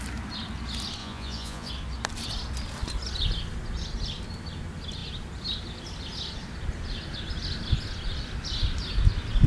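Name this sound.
bird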